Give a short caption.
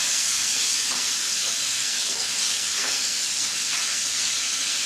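Chicken thighs, bacon and onion sizzling steadily in a stainless steel sauté pan as diced apples are tipped in and stirred with a wooden spoon.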